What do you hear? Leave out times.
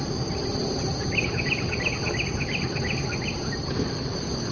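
A steady, high insect drone with a low background rumble.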